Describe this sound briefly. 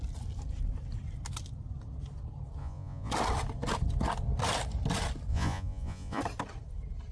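Scattered sharp knocks and clatter, like wood or tools being handled, over a steady low rumble.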